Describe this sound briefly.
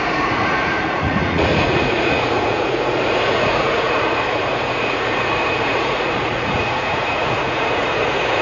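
McDonnell Douglas MD-87 jet airliner taxiing, its engines running with a steady roar and a thin high whine.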